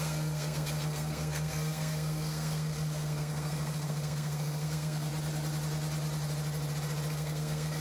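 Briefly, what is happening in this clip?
Wirtgen SP-15 slipform kerb paver running as it slipforms a concrete kerb, its six mould vibrators going: a steady, loud hum on one pitch.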